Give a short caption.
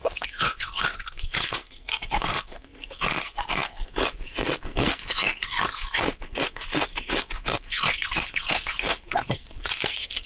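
Crunching and chewing of hard ice coated in matcha powder: a dense, uneven run of sharp cracks as the ice is bitten and ground between the teeth.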